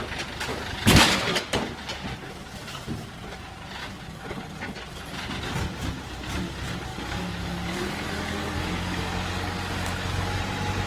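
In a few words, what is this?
backhoe loader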